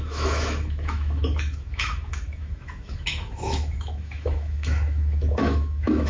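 Eating sounds: wet chewing and slurping of tteokbokki, a sip from a mug, and scattered short clicks, over a low steady hum.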